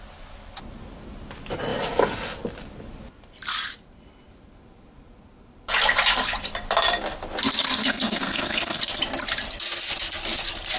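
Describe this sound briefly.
Water from a kitchen tap running into the sink as rice is rinsed in a stainless steel mesh strainer, with knocks of metal and dishes.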